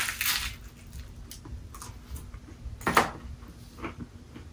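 A person biting into a slice of cheese pizza and chewing it close to the microphone: one short bite at the start, another about three seconds in, with faint chewing clicks between.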